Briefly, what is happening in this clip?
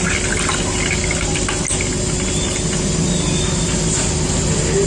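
Spiced buttermilk poured from a steel vessel into a drinking glass, splashing and gurgling as the glass fills.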